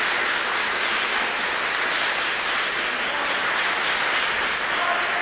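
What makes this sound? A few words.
audience applause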